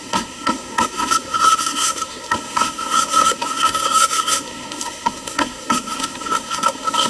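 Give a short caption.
Knife blades scraping and cutting bamboo poles by hand.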